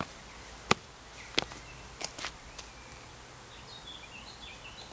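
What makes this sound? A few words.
footsteps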